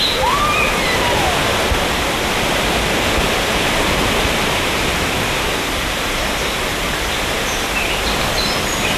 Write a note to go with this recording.
looking to the sea and beach....